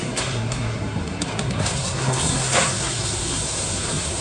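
Oil sizzling steadily on a hot steel teppanyaki griddle over a low hum, with a few light metal clinks in the first second or so. Near three seconds in, the sizzle flares briefly as chopped ingredients hit the oiled plate.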